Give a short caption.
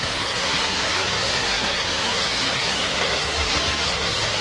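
Floodwater rushing and churning along a flooded street in heavy rain, a loud, unbroken rush.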